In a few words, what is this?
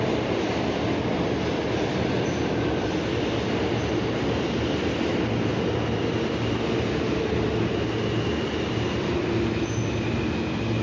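subway train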